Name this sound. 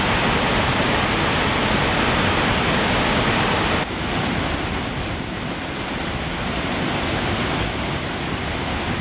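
waterfall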